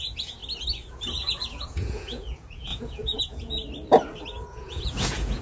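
A brood of newly hatched Cheonggye chicks peeping, many short high chirps overlapping, thinning out briefly in the middle. A single soft knock about three and a half seconds in.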